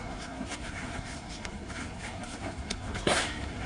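Fingers rubbing and pressing a strip of gaffer tape flat over a wire on cardboard: faint, scratchy rubbing, with a slightly louder brush a little over three seconds in.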